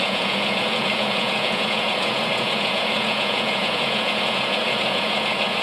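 Mould King 11012 motorised roller coaster running on its electric motors: a steady mechanical whirring of the drive and plastic gearing.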